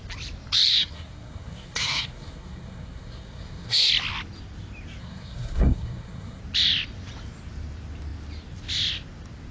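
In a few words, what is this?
bird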